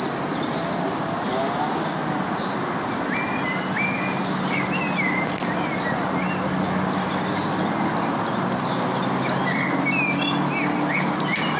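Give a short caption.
Small woodland birds chirping, repeating short high calls over a steady low background hiss.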